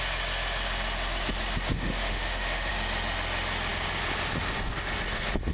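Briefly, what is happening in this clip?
An engine idling steadily, an even low hum that holds without revving for the whole stretch.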